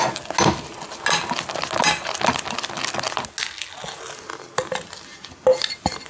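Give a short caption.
Silicone spatula stirring and scraping egg-yolk custard in a small stainless steel saucepan, with frequent knocks and clinks against the pan.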